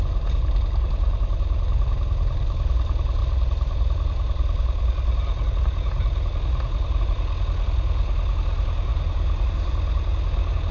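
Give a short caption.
Cessna 172's piston engine and propeller running steadily at low taxi power, a continuous low drone heard from inside the cockpit.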